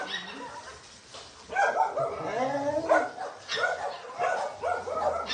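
Several dogs barking and yelping as they play-fight, a quick run of short calls starting about one and a half seconds in.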